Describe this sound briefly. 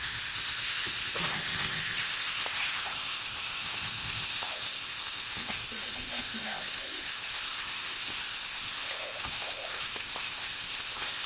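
Sliced fatty meat sizzling as it fries in a small aluminium camping pot on a portable gas stove, a steady hissing spatter.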